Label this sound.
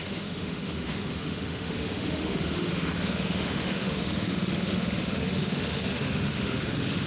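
engine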